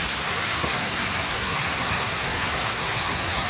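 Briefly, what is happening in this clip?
Steady rain falling, an even hiss with a few faint scattered drop ticks.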